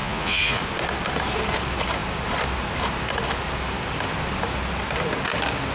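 Irregular sharp metal clicks and taps from a hand handling the lock between two die-cast aluminium LED display cabinets, about a dozen in all with the loudest near the end, over a steady hiss.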